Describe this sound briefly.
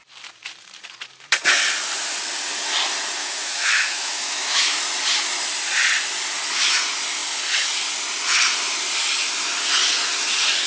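Pressure washer jet spraying water onto the van's body panels, blasting off the snow foam and dirt, a loud steady hiss. It runs in two long sprays.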